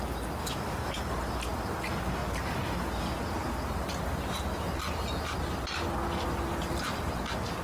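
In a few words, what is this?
tableware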